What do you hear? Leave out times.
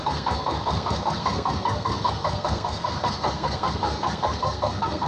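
Diesel engine of a mobile rice huller running steadily with an even, fast pulse, turning the huller through a set of V-belts.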